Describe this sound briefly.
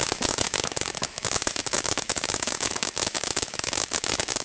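Ground fountain firework spraying sparks.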